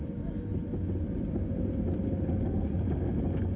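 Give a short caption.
Airbus A321neo engines and cabin rumble heard from a window seat inside the cabin as the jet rolls on the ground.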